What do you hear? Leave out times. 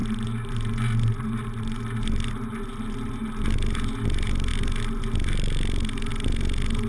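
Wind and rolling noise on a handlebar-mounted camera's microphone as a beach cruiser bicycle is ridden, a continuous low rumble with a steady hum running under it.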